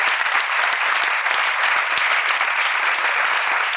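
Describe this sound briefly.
Audience applauding: many hands clapping, breaking out all at once and holding steady.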